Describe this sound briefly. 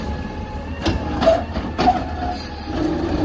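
Automated side-loader garbage truck working curbside carts. Its diesel engine runs steadily under a hydraulic whine that rises and falls in pitch as the arm lifts and lowers, with sharp bangs as carts are dumped and air-brake hisses.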